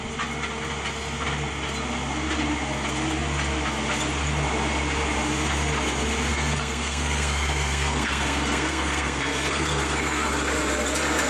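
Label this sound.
skid steer loader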